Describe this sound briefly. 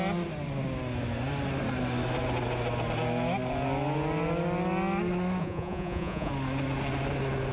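KTM EXC 125 single-cylinder two-stroke enduro engine with an HGS exhaust, ridden at full throttle.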